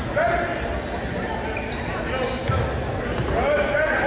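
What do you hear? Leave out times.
Basketball being dribbled on a hardwood gym floor.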